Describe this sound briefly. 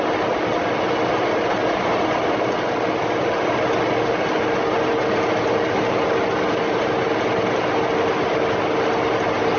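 Inside the cab of an M35A2 2½-ton military truck driving at road speed: the diesel engine and drivetrain run steadily, a constant hum and whine over road noise.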